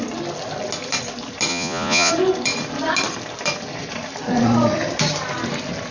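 A spatula knocking and scraping chopped spring onions off a ceramic plate into a pan of boiling coconut-milk stew, then stirring, with sharp clicks of utensils against the plate and pan. A soft sizzle of the boiling stew runs underneath.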